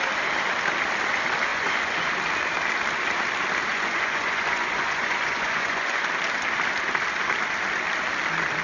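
Large arena crowd applauding and cheering steadily for a band member just introduced, with a short high whistle near the end.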